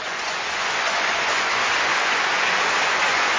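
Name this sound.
applause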